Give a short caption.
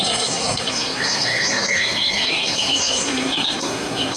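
Several small songbirds singing and chirping at once, a spring chorus of short overlapping trills and calls.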